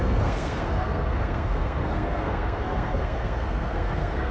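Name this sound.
rumble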